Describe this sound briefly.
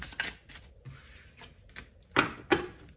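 A deck of tarot cards being shuffled by hand: a run of quick papery taps and slaps.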